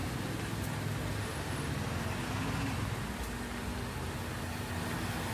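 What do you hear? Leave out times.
City street traffic: a steady rumble of passing motorbike and car engines, with people's voices in the background.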